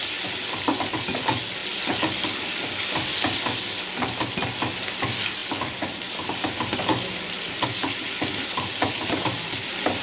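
Sliced onions and green chilli sizzling in hot oil in a metal pan, stirred with a wooden spatula that clicks and scrapes against the pan many times. The onions have fried down soft and brown, the base stage of the gravy.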